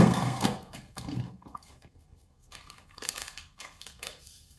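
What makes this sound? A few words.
kitchen handling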